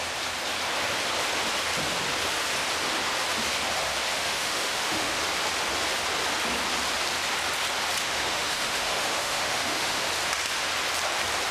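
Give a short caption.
Steady echoing din of an indoor swimming pool, an even rush of noise like splashing water.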